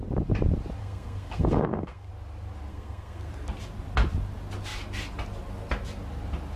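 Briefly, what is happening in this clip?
Traction elevator.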